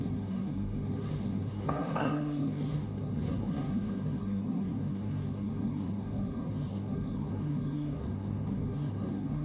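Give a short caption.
A knife cutting through a soft chocolate cake and scraping against the bottom of a glass baking dish.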